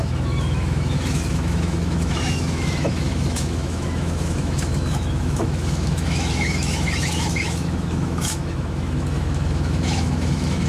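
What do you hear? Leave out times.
A fishing boat's engine and powered net hauler running steadily while a gill net is hauled aboard.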